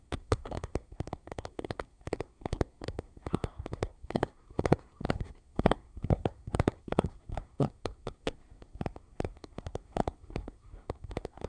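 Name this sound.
tapping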